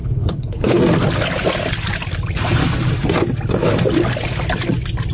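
Water scooped from the river with a plastic scoop and poured into a boat's fish hold, splashing and trickling over the live catch, louder from about half a second in. The pouring keeps the catfish wet so they stay alive.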